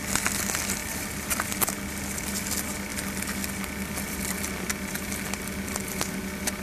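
Steady hiss with a faint low hum, broken by scattered light crackles and clicks.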